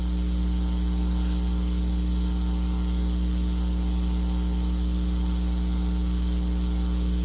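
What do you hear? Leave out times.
Steady electrical mains hum with an even hiss: the recording's background noise during a pause, with no other sound.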